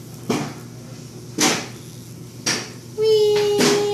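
A few short knocks or rustles about a second apart, then a steady hummed note from a child's voice near the end.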